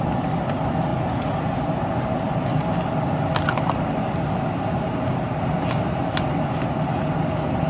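Lobster broth boiling in a large aluminium pot with a steady bubbling hiss while a wooden spatula stirs it. There are a few light clicks of the spatula against the pot around the middle, and the sound stops abruptly near the end.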